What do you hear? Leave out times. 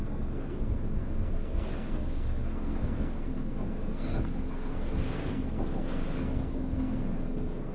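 Wind buffeting the microphone over a boat motor's steady hum, with water noise from the river.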